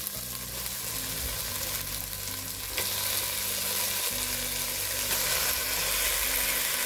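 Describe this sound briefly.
Raw mutton pieces sizzling in hot oily onion-tomato masala in a pressure cooker, stirred with a wooden spatula.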